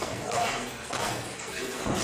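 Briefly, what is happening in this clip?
Boxing gloves landing punches during sparring.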